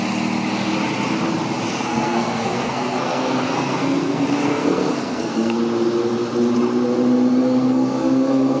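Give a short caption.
A motor vehicle's engine running steadily nearby.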